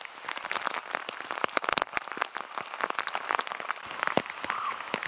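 Hail falling, a dense, irregular pattering of many small ticks as hailstones strike.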